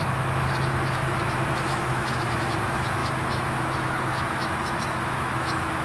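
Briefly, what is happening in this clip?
Krone Big X 770 self-propelled forage harvester heard at a distance, running steadily while chopping silage maize: a constant low drone with a smooth wash of noise over it. Short, high ticks or chirps are scattered through it.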